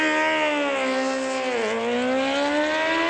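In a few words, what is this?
motorcycle engine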